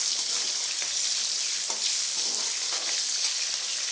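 Chopped small onions (shallots) sizzling in hot oil in a kadai, with a steady hiss, while a perforated metal ladle stirs them and scrapes the pan now and then.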